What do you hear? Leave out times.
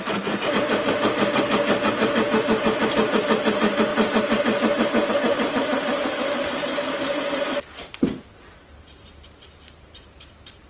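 A slitting saw on a milling machine cutting a slot into a small metal block: a steady machining sound with a fast, even rhythm.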